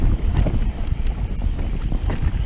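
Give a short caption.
Mountain bike riding fast down a dirt singletrack: wind buffeting the camera microphone with a heavy low rumble, and the tyres and frame rattling and knocking irregularly over roots and bumps.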